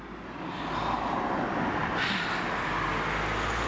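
A small hatchback car approaching along the road, its engine and tyre noise growing louder over the first second or two and getting brighter about two seconds in as it draws close.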